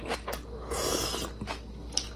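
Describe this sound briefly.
Close-miked chewing and mouth sounds of a person eating rice and side dishes.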